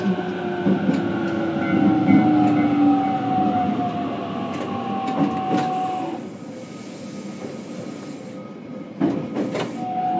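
Interior running sound of a JR Kyushu BEC819 series battery train with a Hitachi IGBT inverter. The inverter whine falls steadily in pitch as the train slows and cuts out about six and a half seconds in, leaving quieter running noise. A couple of sharp clicks come near ten seconds, and then the whine starts up again.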